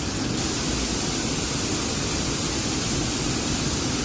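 Steady rushing of a waterfall pouring into its pool.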